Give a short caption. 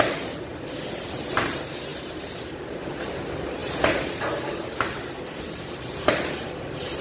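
Hose-fed paint spray gun hissing as it sprays paint onto bare steel, cutting out briefly a few times between passes.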